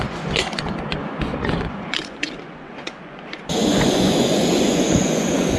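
Sharp metal clicks and clinks from a moka pot and a canister gas stove being handled. From about three and a half seconds in comes the steady hiss of the stove's gas burner running under the moka pot.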